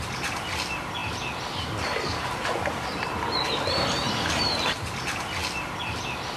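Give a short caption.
Small birds chirping in a tree, with short chirping calls coming a few times over steady outdoor background noise.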